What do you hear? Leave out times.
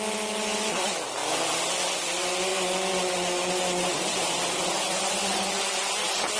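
Quadcopter drone (DJI Mavic 2) propellers and motors heard from close underneath: a whining buzz of several tones that glide up and down as the motors change speed, over a steady rushing hiss.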